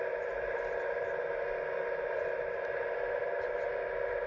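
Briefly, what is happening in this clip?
Hydraulic pump of a radio-controlled Liebherr A918 model excavator running with a steady whine while the arm and bucket move.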